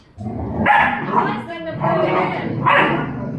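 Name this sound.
dog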